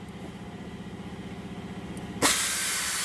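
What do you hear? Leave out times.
Pneumatic air ratchet running in bursts of hissing exhaust air while undoing the bolts of an engine bracket.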